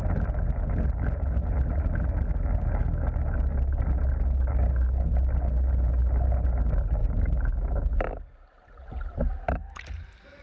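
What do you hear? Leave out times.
Underwater pool noise picked up by a submerged camera: a loud, steady low rumble of churning water from a swimmer's strokes.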